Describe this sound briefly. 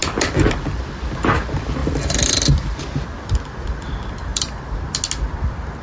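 Hand crimping tool clicking in a series of sharp ticks as its ratchet works the jaws onto an Anderson connector contact on the cable end.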